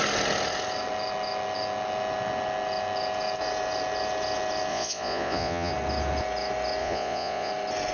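Drill press motor running steadily while the bit bores into a steel plate cut from a circular saw blade, with a faint high chirp repeating about three times a second. The sound grows louder and harsher near the end. It opens with a brief louder spell of an electric drill spinning an abrasive sanding drum against the steel.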